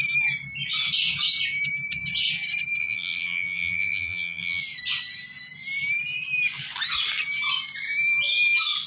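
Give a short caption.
Lesser sulphur-crested cockatoo chicks begging.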